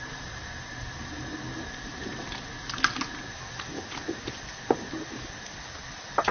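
Wooden spoon stirring a barley malt mash in a large aluminium pot, the grain and water swishing quietly, with three sharp knocks of the spoon against the pot, a couple of seconds apart, over a steady faint hiss.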